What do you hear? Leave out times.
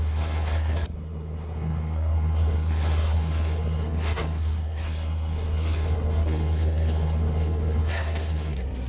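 Hay blower running, a steady low drone under a loud rushing as raked hay is drawn into its intake, swelling in surges each time a clump goes in.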